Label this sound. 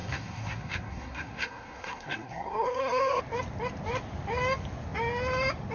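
duck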